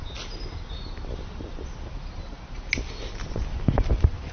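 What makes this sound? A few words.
pruning shears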